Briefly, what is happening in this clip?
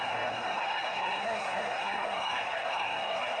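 Model train running along the track: a steady rolling rattle of the cars' wheels and the locomotive's motor.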